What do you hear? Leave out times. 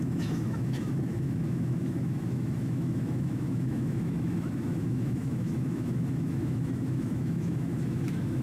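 Steady cabin noise of a Boeing 767-300 airliner in flight: the low, even rumble of its engines and airflow heard inside the passenger cabin while descending.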